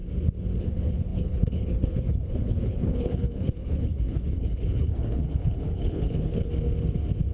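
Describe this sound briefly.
1991 Mazda Miata's 1.6-litre four-cylinder engine under full throttle on track, heard from the driver's seat.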